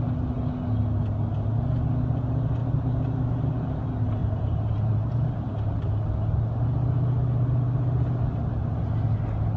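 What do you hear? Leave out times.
Steady engine hum and tyre noise on the road, heard inside the cabin of a moving car.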